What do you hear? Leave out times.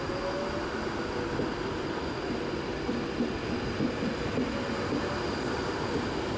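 Class 390 Pendolino electric train pulling away from a station and running past, its wheels running loudly on the rails.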